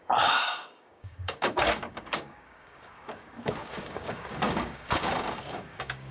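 A short exhale just after a sip from a mug, then a run of clicks, knocks and small rattles as someone settles into the driver's seat of an old van and handles the controls.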